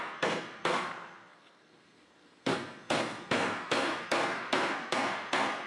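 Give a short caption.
Claw hammer driving nails into a sheet of plywood.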